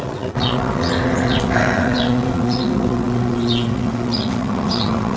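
A bird chirping over and over, short falling chirps about twice a second, over a steady low hum.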